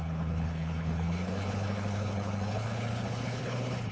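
Diesel truck engine running steadily. It rises a little in pitch about one and a half seconds in, then drops back near the end.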